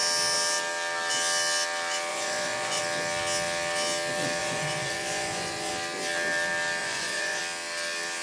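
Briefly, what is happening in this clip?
Electric dog grooming clippers with a guard comb fitted, running steadily with an even motor hum while clipping a small dog's coat, with a few sharp clicks along the way.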